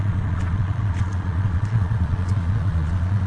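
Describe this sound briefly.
Engine of a side-by-side UTV stuck in mud, running steadily with a low rumble, with a few sharp clicks scattered through it.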